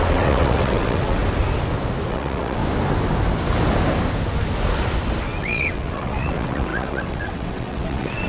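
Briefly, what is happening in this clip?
Ocean surf washing up a sandy beach: a steady rush of small breaking waves that swells and eases.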